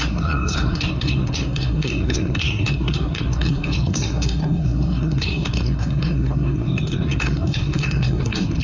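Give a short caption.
Kitten chewing and smacking on pieces of cooked shrimp.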